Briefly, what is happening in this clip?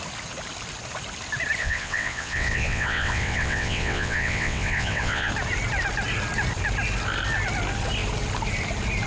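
Toco toucans calling: two long bouts of rapid croaks.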